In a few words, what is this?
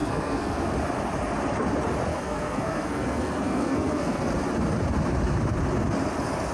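excavator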